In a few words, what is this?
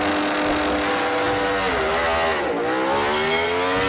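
motorcycle engine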